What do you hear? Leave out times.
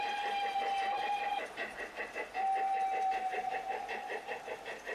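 Garden-railway model steam locomotives running with their chuff sound on, a steady rhythmic chuffing that grows quieter as the train moves away.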